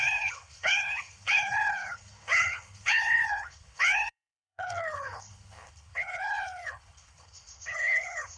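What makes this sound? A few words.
puppy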